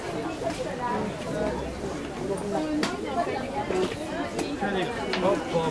L'Aigle, France - Marché de l'Aigle 3
Ambiance au marché de l'Aigle, Zoom H6 et micros Neumann